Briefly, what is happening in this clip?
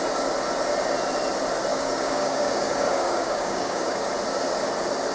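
Steady mechanical running noise with a faint high whine.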